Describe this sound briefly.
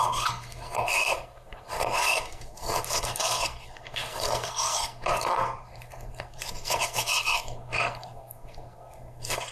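Kitchen food-preparation sounds.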